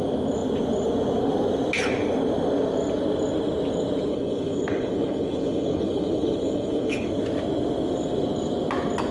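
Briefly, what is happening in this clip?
Eggshells clicking and cracking as eggs are broken and separated by hand: a handful of short sharp clicks.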